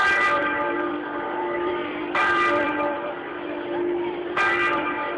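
Church bell swung in its tower (Italian 'a slancio' swing ringing). The clapper strikes three times, about two seconds apart, and each stroke rings on into the next.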